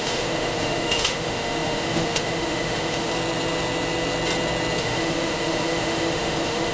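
A few faint light clinks of metal parts being handled at the bench, over a steady, even hum.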